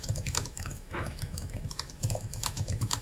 Doing a few typing speed tests on my 5-year-old dell laptop. Average WPM around 70, average accuracy around 96%. Recorded on TC Tonor microphone